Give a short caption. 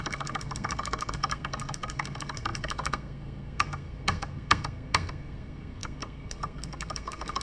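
Akko Horizon 3087 tenkeyless mechanical keyboard with clicky Akko Blue switches and PBT double-shot Cherry-profile keycaps being typed on. Runs of fast, dense typing alternate with spells of slower, separate keystrokes, each a sharp click.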